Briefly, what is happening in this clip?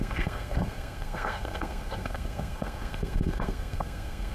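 Handling noise from unpacking: scattered light knocks and clicks.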